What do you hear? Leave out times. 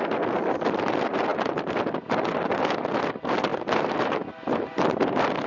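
Wind buffeting the microphone: a rushing noise that swells and drops in uneven gusts.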